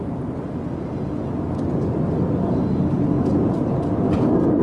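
Steady low engine rumble, swelling a little near the end.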